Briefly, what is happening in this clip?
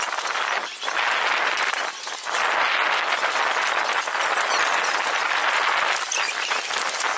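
Outdoor ambience, mostly a faint high hiss with scattered small clicks.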